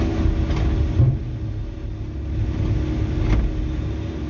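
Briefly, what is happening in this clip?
Diesel engine of a Volvo ECR88D mini excavator running steadily while digging.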